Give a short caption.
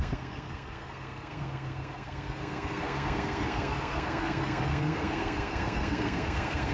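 Dodge Charger's engine accelerating hard, heard from inside the cabin.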